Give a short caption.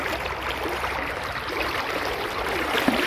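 Fast-flowing river water rushing and swirling around the legs and body of a person wading through the current, close to the microphone.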